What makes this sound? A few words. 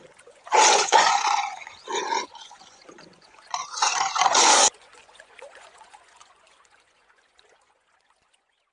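tiger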